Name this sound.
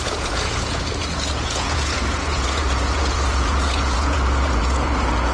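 wind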